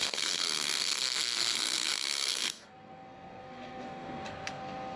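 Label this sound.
MIG welder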